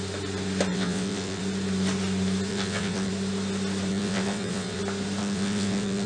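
Steady low electrical hum, with faint rustles and light ticks of stretchy swimsuit fabric being handled and pulled right side out through a gap in the seam.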